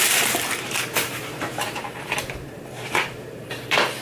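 Clear plastic bag crinkling as a small boxed watch is pulled out of it, then a few separate light clicks and taps as the cardboard box is handled.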